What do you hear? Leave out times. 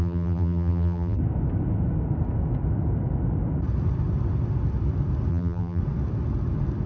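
Cabin noise inside a Boeing 737-800 on final approach, heard from a seat over the wing: a steady low rumble of its CFM56-7B engines and air rushing over the extended flaps.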